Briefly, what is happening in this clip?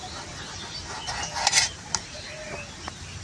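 Knife cutting tomatoes on a stainless steel plate: scattered taps and clicks of the blade against the metal.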